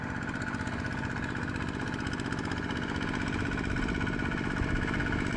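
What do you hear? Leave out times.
Kubota ZT140 walking tractor's single-cylinder diesel engine running steadily as it drives closer, growing louder throughout.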